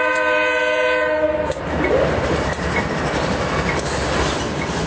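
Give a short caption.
BNSF GE diesel locomotives, an AC4400CW leading, sounding a multi-tone air horn in a series of blasts for a grade crossing.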